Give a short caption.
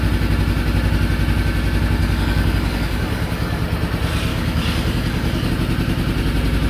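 Motorcycle engine running steadily at idle.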